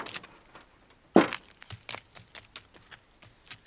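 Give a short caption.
Small aluminium boat being slid out of a pickup bed over the tailgate and rolled across gravel on a stern wheel: several sharp knocks of the hull, spread out, between stretches of scraping and gravel crunching.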